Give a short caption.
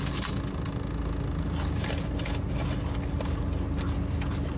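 Steady low hum of a running car heard from inside the cabin, with scattered crackles and clicks of a plastic sandwich bag being handled and of chewing.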